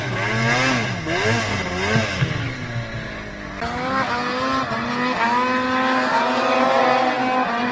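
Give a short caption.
2012 Arctic Cat M800 two-stroke snowmobile engine with an aftermarket HPS exhaust can, revving up and down over and over under load in deep snow.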